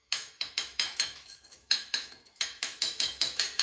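Hammer striking a steel Bellota cold chisel again and again, chipping loose, flaking plaster off a wall. It is a quick series of sharp metallic blows, about three a second, each with a brief ring.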